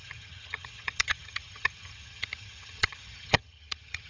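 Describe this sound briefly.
Rain falling, heard as irregular sharp drop ticks over a steady low rumble.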